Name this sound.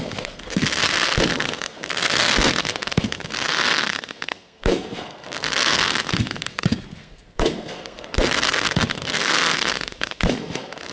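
firework cake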